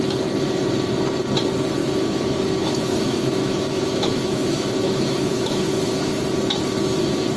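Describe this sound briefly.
Shrimp stir-frying in a wok: a steady hiss of cooking over a faint hum, with the metal spatula scraping and tapping against the pan now and then.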